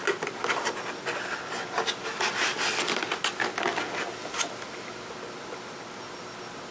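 Clear plastic clamshell food container being opened and handled: the thin plastic crackles and clicks, with a sharp snap under half a second in, for about four seconds, then stops.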